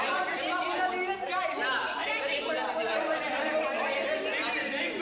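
Several people talking at once on a stage: overlapping chatter of voices in a large hall.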